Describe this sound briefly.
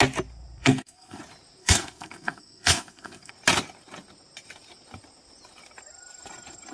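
Machete chopping bamboo.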